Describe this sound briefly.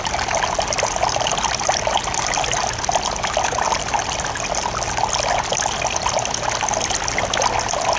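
Small garden fountain's water trickling and splashing steadily.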